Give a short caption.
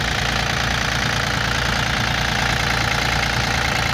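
Yanmar F215D compact tractor's three-cylinder diesel engine running steadily at idle.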